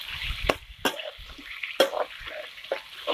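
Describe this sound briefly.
Marinated meat sizzling as it hits hot oil in a metal kadai. A metal spatula scrapes and knocks against the pan several times as it is stirred in.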